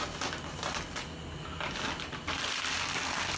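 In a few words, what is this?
plastic bag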